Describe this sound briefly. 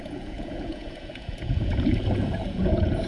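Muffled underwater noise through a camera housing.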